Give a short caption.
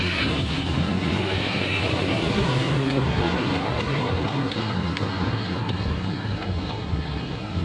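Road traffic passing, mainly motorbike and vehicle engines, a steady rumble with wind on the microphone.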